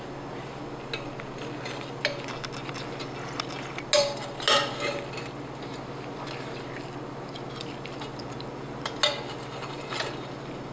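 Metal spoon stirring tea eggs in their braising liquid in a ceramic pot, with soft scrapes and a few sharp ringing clinks against the pot, two close together about halfway through and one more near the end, over a steady low hum.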